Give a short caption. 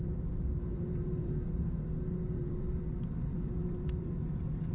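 Cabin noise of an Airbus A321 taxiing, heard from a window seat over the wing: a steady rumble from the jet engines at idle.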